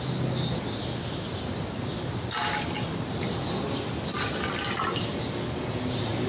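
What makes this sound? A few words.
pouring liquid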